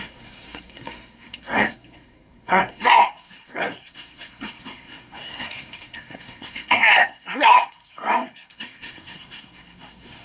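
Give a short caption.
Small dog barking and yipping in short, scattered bursts, with quieter gaps between: excited play barking during a bout of zoomies.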